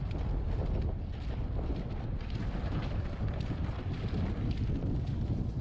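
Wind rumbling on the microphone, with ice-fishing sleds scraping as they are dragged across bare lake ice.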